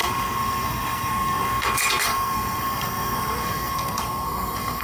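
A few sharp clicks and knocks from hands working the arm of a Finetech Fineplacer Core BGA placement machine, the loudest cluster about two seconds in, over a steady high whine.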